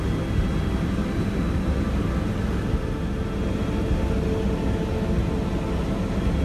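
Tour helicopter's engine and rotor running in flight, heard inside the cabin as a loud, steady, deep drone.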